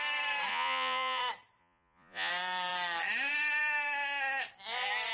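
Sheep bleating: three long, wavering bleats with short pauses between them.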